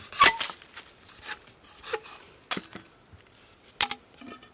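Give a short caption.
Machete blade chopping and cutting green bamboo against a log: scattered sharp cuts.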